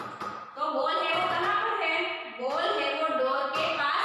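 A woman speaking steadily, a teacher talking to her class.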